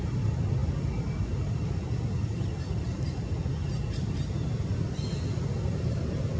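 Steady low rumble of road traffic and vehicle engines, with a few faint short high chirps about five and a half seconds in.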